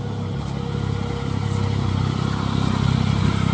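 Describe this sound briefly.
Motor vehicle engines running and passing along the street.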